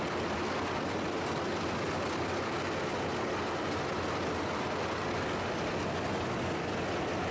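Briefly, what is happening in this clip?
Yanmar AW82GV rice combine harvester running steadily while cutting and threshing rice, its engine and machinery making a loud, continuous mechanical noise.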